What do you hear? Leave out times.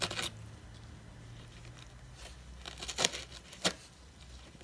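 A cat tearing at a corrugated cardboard scratcher bed: crackling rips and crunches of cardboard in several short bursts.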